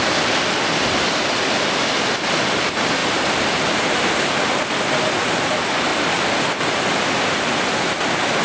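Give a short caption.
Muddy floodwater from an overflowing stream rushing down a street in a torrent: a loud, steady rush of water.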